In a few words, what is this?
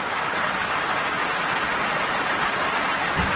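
rain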